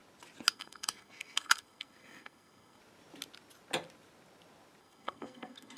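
Scattered small clicks and taps of hard plastic as a toy figure and its small yellow plastic accessory are handled and pushed together.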